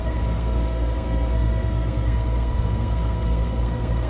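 Steady low drone of running machine-shop machinery, with a thin steady whine riding over it.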